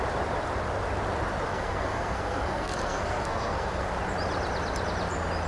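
Shallow river flowing over a gravel bed, a steady rushing of water close to the microphone, with a few faint bird chirps between about two and a half and four and a half seconds in.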